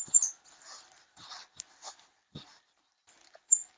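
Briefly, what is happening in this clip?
Hand brace and bit boring through mahogany, squeaking high and fast with the turning.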